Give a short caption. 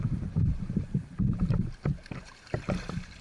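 Sea water sloshing and lapping against a camera held at the water surface, with irregular splashes from swimmers moving close by.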